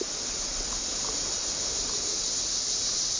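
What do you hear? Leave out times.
Steady high-pitched drone of a late-summer insect chorus in the woods.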